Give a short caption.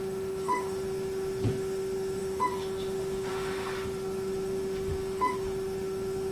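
Vacuum table pump running with a steady hum while the CNC router probes the workpiece. Short beeps, about seven and mostly in pairs, mark the wireless touch probe touching off. Three brief whirs of the machine's axes moving come between them.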